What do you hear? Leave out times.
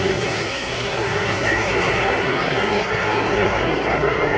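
Drag cars launching and running down the strip at full throttle.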